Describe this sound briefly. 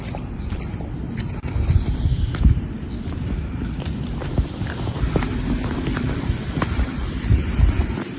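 Wind rumbling on a phone microphone outdoors in falling snow, with crunching footsteps in fresh snow heard as irregular short clicks.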